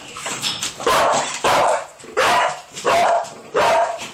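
A dog barking repeatedly in a kennel: about five loud, short barks at a steady pace.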